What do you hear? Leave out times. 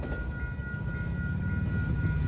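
Double-stack intermodal freight cars rolling past.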